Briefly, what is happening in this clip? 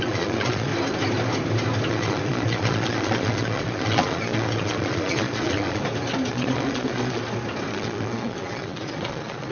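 Tractor engine running steadily under load while pulling a tine stubble cultivator through stony soil, with constant clatter and knocks from the tines, stones and frame.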